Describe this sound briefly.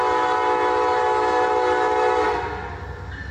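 Amtrak Silver Meteor passenger train, led by two Amtrak diesel locomotives, sounding its multi-note horn in about five long blasts as it approaches and passes at speed.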